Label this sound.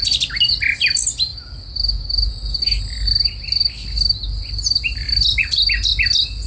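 songbirds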